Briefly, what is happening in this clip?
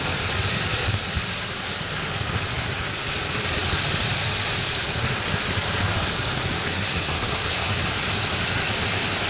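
Electric model train running on three-rail tinplate track, heard from a car riding in the train: a steady loud rumble of motor and wheels on the rails, with a few louder clicks now and then.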